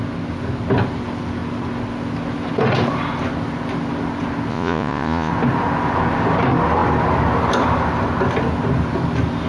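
Pliers clicking and scraping on a microwave oven's high-voltage capacitor as the wire connectors are worked off its terminals: a few scattered clicks and knocks, the sharpest about two and a half seconds in.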